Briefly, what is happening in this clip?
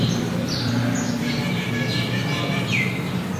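Birds chirping: many short, falling calls repeated over a low steady hum.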